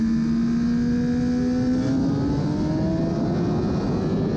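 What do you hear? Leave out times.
Honda CBR1000RR Fireblade inline-four engine under way, heard from a helmet chin mount.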